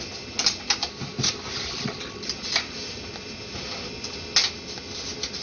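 A camera shutter clicking again and again at an irregular pace, a string of sharp clicks over steady room noise.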